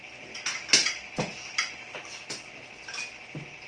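Kitchen utensils knocking and clinking against cookware: about eight sharp, separate clinks at uneven intervals, over a faint steady high hum.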